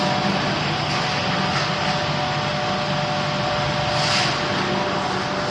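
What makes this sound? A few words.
machinery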